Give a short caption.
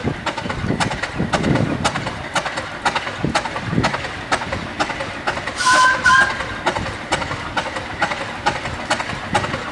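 Class 50 diesel locomotive's English Electric 16CSVT V16 engine idling with a steady rapid clatter just after a cold start, its note swelling several times.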